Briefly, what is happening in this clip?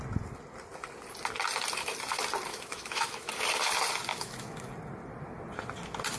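Shattered glass clinking and crunching as the shards on a tiled step are worked with a metal bar, in a run of irregular sharp clicks and scrapes.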